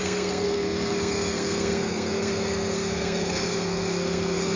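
12-volt soft wash pump running with a steady hum while the spray wand gives off a steady hiss.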